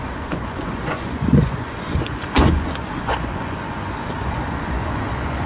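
Peugeot 2008's tailgate being shut: one sharp slam a little under two and a half seconds in, after a couple of softer knocks.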